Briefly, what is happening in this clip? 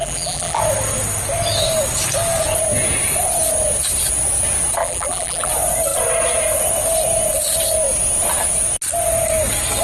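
Birds calling in a long run of short, repeated chirping notes, over a steady high-pitched hiss and scattered faint clicks.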